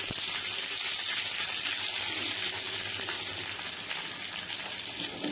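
Fresh curry leaves sizzling and crackling in hot oil in a small tempering pan with dried red chillies, the tadka for a chutney. The sizzle is loudest just after the leaves go in and slowly dies down.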